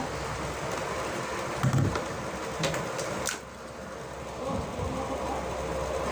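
A few sharp plastic clicks and snaps as an angle grinder's small removed power switch is handled and pried apart, the loudest about two seconds in. A steady hum runs underneath.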